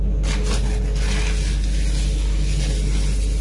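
Steady low hum with faint soft rubbing and handling noises from hands working items on a kitchen counter, a few light touches about half a second in.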